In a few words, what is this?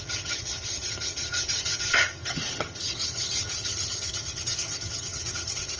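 sandpaper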